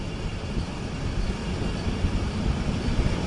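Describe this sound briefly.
Passenger train pulling away from a stop and gathering speed, heard from aboard.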